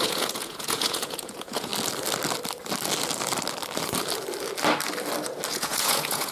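Clear plastic zip-lock bag crinkling as hands handle and open it, with one sharper click about four and a half seconds in.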